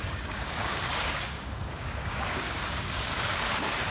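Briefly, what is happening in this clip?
Small waves lapping on a sandy beach.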